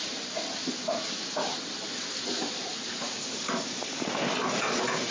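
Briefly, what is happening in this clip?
Kitchen clatter of pots, lids and utensils over a low, steady sizzle of onions frying in a pan.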